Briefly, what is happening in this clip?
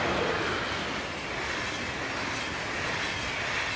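Train passing close by.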